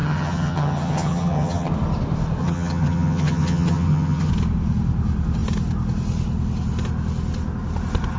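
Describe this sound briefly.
Camera on a line scraping and knocking against the inside of a chimney flue liner as it is lowered.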